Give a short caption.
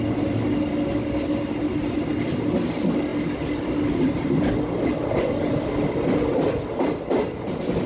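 Bengawan passenger train running along the track, with a steady rumbling hum and sharp clacks as the wheels pass over rail joints and points.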